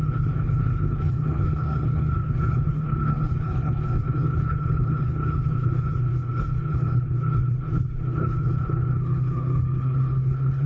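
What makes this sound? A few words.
boat engine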